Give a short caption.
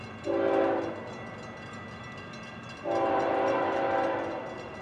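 Approaching Florida East Coast Railway diesel locomotive sounding its air horn in a series of about eight long and short blasts, growing louder as it nears. The later blasts run long, long, short, long, the standard grade-crossing warning. A steady low engine rumble lies underneath.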